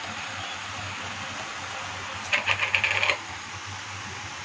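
Greens cooking in an iron kadhai with a soft steady hiss. About two and a half seconds in, a quick rattle of small clicks lasts about a second, with salt being added to the pan.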